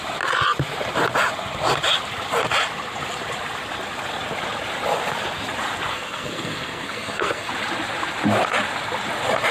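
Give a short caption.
Kitchen knife chopping tomatoes on a wooden cutting board.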